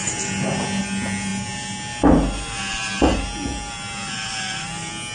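Electric hair trimmer buzzing steadily as it trims short hair at the nape of the neck. Two dull bumps come about a second apart, near the middle.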